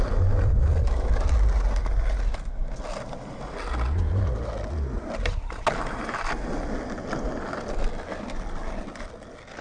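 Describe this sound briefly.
Skateboard wheels rolling over smooth asphalt.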